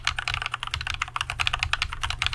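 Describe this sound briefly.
Fast, continuous typing on an Archon AK87 hot-swap mechanical keyboard with Tealios V2 linear switches and Leopold keycaps.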